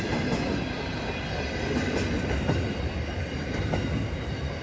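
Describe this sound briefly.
Pacific National freight train passing at close range.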